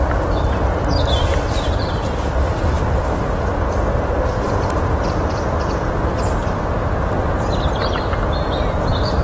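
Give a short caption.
Open-meadow ambience.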